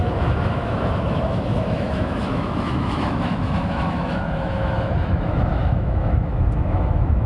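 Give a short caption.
Boeing 787-8 airliner's jet engines at takeoff power through the takeoff roll, lift-off and climb-out: a steady heavy rumble that grows a little louder as the jet goes by.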